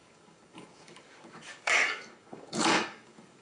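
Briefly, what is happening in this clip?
Metal clamps being handled and fitted to the edge of a wooden tabletop: scattered light clicks and rattles.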